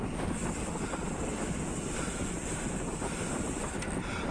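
Steady, loud wind rush buffeting the microphone of a camera riding along on a moving bicycle, with the low rumble of riding underneath.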